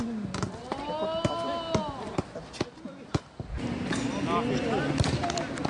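Sharp knocks of a football being kicked and bouncing on a hard pitch, mixed with people's voices and one long rising-and-falling call about a second in.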